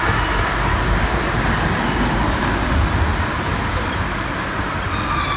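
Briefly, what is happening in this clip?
A train at the station.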